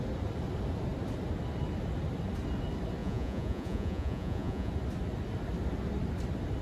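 Subway station ambience heard from a long descending escalator: a steady, even low rumble with no single clear event.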